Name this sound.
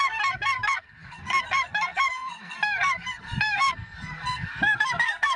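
snow goose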